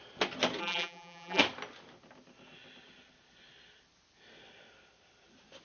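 Steel parts of a lathe collet closer knocking and clinking as they are handled and fitted on a workbench: a cluster of knocks about half a second in and one sharp metal clink just under one and a half seconds in, then only faint soft handling sounds and a small tick near the end.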